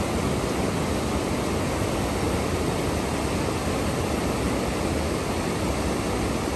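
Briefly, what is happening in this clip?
Shallow river rushing over rocks and boulders: a steady, even sound of running water.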